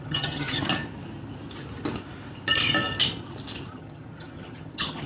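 A steel spoon scraping and clinking in a stainless-steel bowl while scooping up curd raita, with a ringing metallic tone. It comes in three bursts: one about half a second in, a louder one about two and a half seconds in, and a shorter one near the end.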